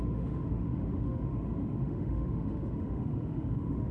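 Steady roar of a Boeing 737 MAX 8-200's CFM LEAP-1B engines and rushing air, heard inside the cabin during the climb, with a faint high whine held steady above it.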